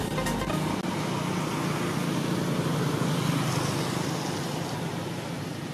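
Steady outdoor background noise with an even, low motor-like hum, easing slightly toward the end.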